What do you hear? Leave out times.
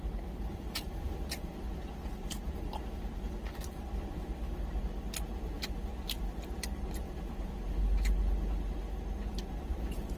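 A truck engine idling as a steady low rumble inside the cab, with scattered sharp clicks of eating: chewing and wooden chopsticks against a plastic lunch container.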